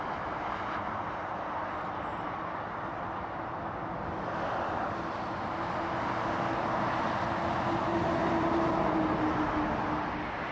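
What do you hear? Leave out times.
Road traffic passing: heavy lorries and cars going by with steady tyre noise and diesel engine sound, swelling several times as vehicles pass close.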